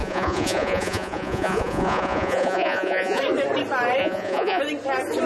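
Indistinct chatter of a few people talking, with no clear words. A low background rumble under the voices drops away suddenly about two and a half seconds in, leaving the voices on their own.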